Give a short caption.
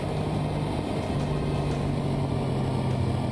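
Motorcycle engine running at a steady cruise, with wind and road noise.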